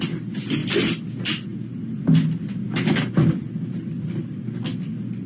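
Scissors cutting open a paper mailing envelope and the envelope being handled: a string of irregular snips, clicks and paper rustles.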